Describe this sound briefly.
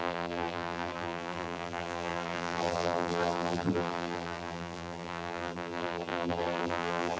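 Small waves of a calm sea washing onto a sandy beach: a steady surf hiss that swells as individual waves come in.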